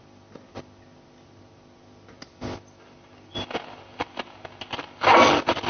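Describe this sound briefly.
Short-wave reception from the loudspeaker of a 1948–49 Ducati RR2050 valve radio as its tuning knob is turned.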